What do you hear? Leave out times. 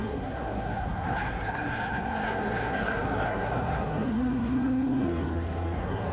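Lincoln Mark VIII's V8 heard from inside the cabin at racing pace, its pitch rising and falling as the driver accelerates and lifts. The tyres squeal through the corners.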